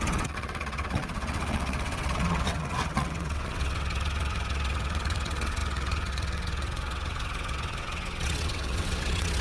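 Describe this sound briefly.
Tractor engine running steadily at a low idle-like pace, with a few abrupt changes where the sound is cut.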